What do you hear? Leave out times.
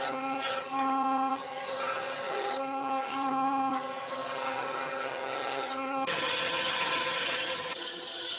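Woodworking power tools cutting a large hardwood block.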